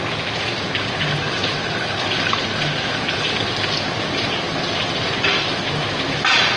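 Heavy rain falling steadily, with scattered drops ticking close by and one loud sharp tap near the end.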